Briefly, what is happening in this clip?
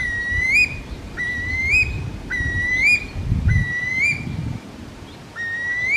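Eurasian curlew calling.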